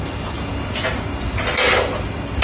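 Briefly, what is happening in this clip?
Tableware clinking on a serving tray.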